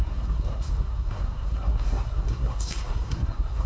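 Steady low hum of a large hall, with a few faint, short scuffs of sneakers on the floor as a fencer shifts his feet into stance.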